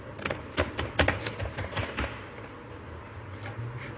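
Keystrokes on a computer keyboard: a quick run of typing in the first half, then a single key press near the end.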